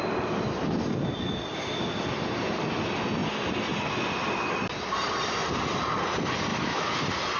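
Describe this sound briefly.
Freight train's cars rolling around a tight curve: a steady rumble of steel wheels on rail, with high-pitched wheel squeal from the curve that comes and goes in shifting tones.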